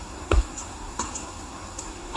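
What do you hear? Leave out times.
Computer mouse clicking.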